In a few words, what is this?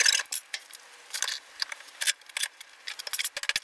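hand saw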